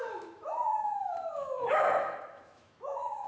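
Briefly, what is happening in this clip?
Dogs vocalising in excited play.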